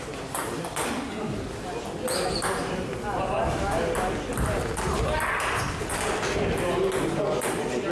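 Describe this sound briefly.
Table tennis ball being hit by bats and bouncing on the table during a doubles rally: a string of sharp, irregularly spaced clicks.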